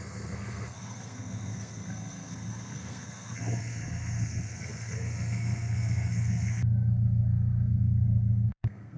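BMW E30 318iS's four-cylinder engine idling with a steady low hum. Its tone shifts abruptly about half a second in, about three and a half seconds in and about six and a half seconds in, where it is loudest. It cuts out for a moment near the end.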